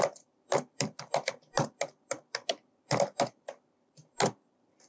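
Computer keyboard being typed on: irregular keystroke clicks, a few a second, thinning out toward the end.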